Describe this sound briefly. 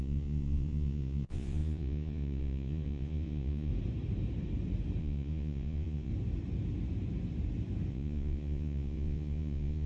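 Airliner cabin noise on descent: a steady low roar of engines and airflow.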